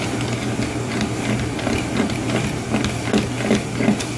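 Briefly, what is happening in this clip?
Light, scattered clicks and taps of a precision screwdriver turning the small mounting screws of a TV's T-con board against the sheet-metal back panel.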